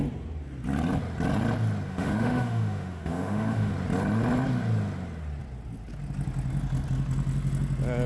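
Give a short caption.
The air-cooled flat-four engine of a VW T2 Bay camper is revved up and down several times.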